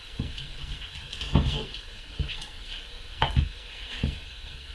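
Boning knife cutting meat away from a hare's leg bone on a wooden chopping board: about six soft knocks of blade and bone against the board, at uneven intervals.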